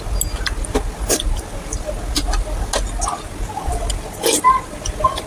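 Close-up eating sounds: sharp, wet mouth clicks and smacks while chewing soft food, a handful spaced irregularly about a second apart.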